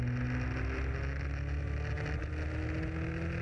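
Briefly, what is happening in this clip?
Motorcycle engine running under way on the road, its note dropping and rising a few times as the speed changes, with wind rush over the microphone.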